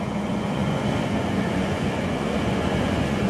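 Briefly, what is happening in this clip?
E5-series Shinkansen train pulling into the station along the platform.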